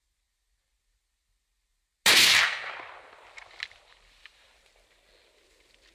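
A single rifle shot, very loud and sudden, about two seconds in, its report dying away over about a second; a few faint clicks follow.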